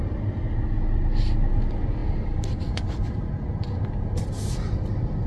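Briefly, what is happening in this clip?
Steady low road and tyre rumble inside the cabin of a Peugeot e-Partner electric van on the move, with a few short clicks and brief rustles.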